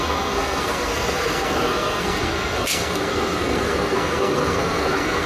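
Stainless-steel vertical mixer running, a steady mechanical drone from its drive, with one sharp click about two and a half seconds in.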